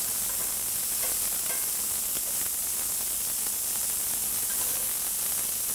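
Scallops searing in very hot safflower oil in a cast-iron skillet: a steady, high sizzle. A few faint clicks come as metal tongs turn them.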